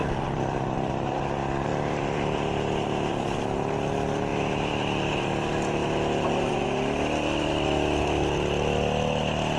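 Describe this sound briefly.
Small petrol engine of lawn care equipment running steadily at working speed, its pitch drifting up and down a few times.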